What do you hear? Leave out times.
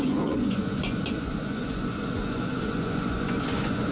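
Gas wok burner running with a steady low rush under a carbon-steel wok of stir-fry, with a few light clinks of the steel ladle against the wok.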